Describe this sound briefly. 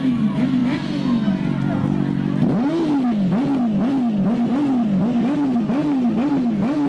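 A motorcycle-like engine revving up and down again and again over a low steady drone.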